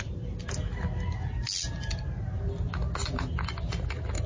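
Plastic shrink wrap on a small jar of nail gel being slit and ripped off with a metal spatula: one short, loud rip a little under two seconds in. Light plastic clicks and taps from the jar and its lid being handled follow.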